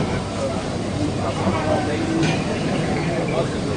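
Indistinct voices of people talking in the background over a steady low hum.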